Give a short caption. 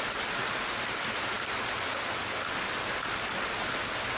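Soft rain falling steadily.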